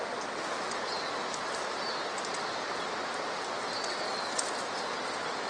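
Steady rushing background noise in native bush with a few faint, short bird chirps, then a quick cluster of sharp snaps and crackles of dry brush near the end.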